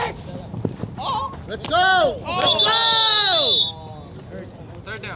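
Men's voices shouting and calling out across the field during a flag football play, in several loud yells. One long call about two seconds in has a steady high tone over it.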